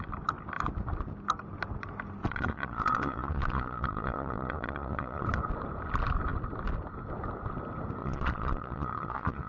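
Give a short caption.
Fat-tire e-bike in motion: a steady electric-motor whine over a low rumble, with many sharp rattling clicks.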